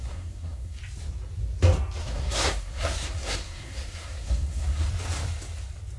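Scattered knocks, thumps and scratchy rustles from kittens playing with toys and moving about, one sharper knock about one and a half seconds in, over a steady low hum.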